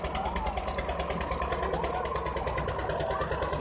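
Old Eicher tractor's diesel engine labouring under heavy load in a tug-of-war pull, a steady rapid chugging of about eight beats a second.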